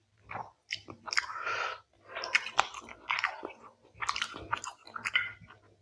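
Close-miked chewing of a hand-fed mouthful of rice and quail curry, in several bursts about a second apart, with sharp clicks of the mouth and teeth.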